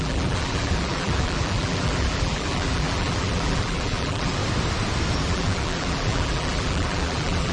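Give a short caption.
Steady rushing of Athirappilly Falls, water pouring over the rock face into the pool below.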